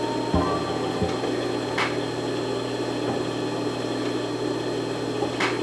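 Steady low hum of an idling industrial sewing machine motor, with a few faint taps as fabric pieces are laid out and handled on the table.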